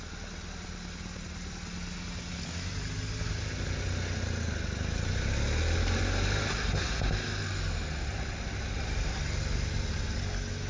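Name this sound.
motorcycle engine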